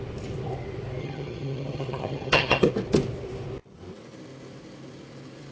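Milk poured from a cup into a plastic blender jug, then a quick cluster of sharp clicks and knocks about two and a half seconds in as the cup and jug lid are handled. A low steady hum underneath cuts off suddenly about a second later.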